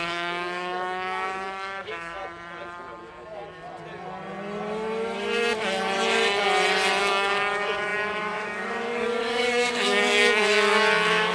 briish superbikes 2006 ... 125 qualifying ... one point stereo mic to mini disk ... date correct ... time not ...